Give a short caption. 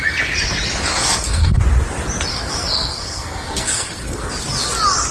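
Outdoor ambience of wild birds chirping and calling in short, scattered notes throughout, over an intermittent low rumble.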